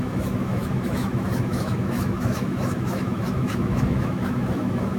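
Paintbrush stroking across the painting surface in quick, short scratchy strokes, about two or three a second, over a steady low hum.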